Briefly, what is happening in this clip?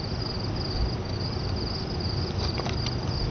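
Crickets chirping steadily in an even, fast pulse, over a low rumble, with a few faint crackles from a small wood fire.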